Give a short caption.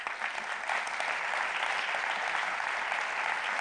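Audience applauding: a few scattered claps.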